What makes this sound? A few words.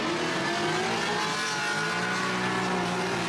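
drift car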